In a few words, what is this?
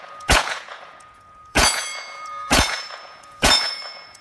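pistol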